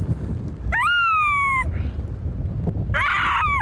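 Two high-pitched animal cries over wind noise. The first, about a second in, jumps up and then slides slowly down in pitch. The second, near the end, is rougher and also falls.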